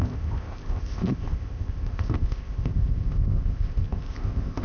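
Wind buffeting the microphone in a steady low rumble, with a few faint knocks scattered through it.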